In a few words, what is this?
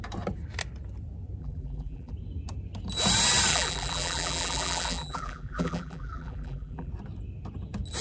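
drill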